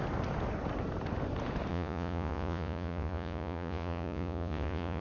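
Steady low rumble and hiss of a car on the move: tyre and road noise mixed with wind buffeting the microphone.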